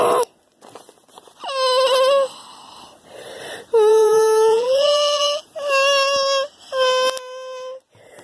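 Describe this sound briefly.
A child's voice making monster roars and screeches.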